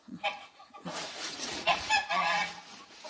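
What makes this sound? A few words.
goose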